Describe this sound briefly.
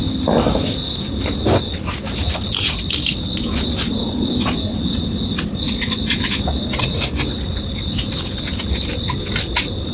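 Copper coil wire of a motorcycle stator being scraped to strip its red enamel insulation.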